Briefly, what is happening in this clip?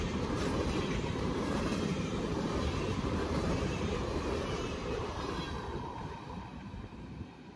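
Freight train's covered hoppers and boxcars rolling past close by, steel wheels clicking over the rail joints in a steady rhythm.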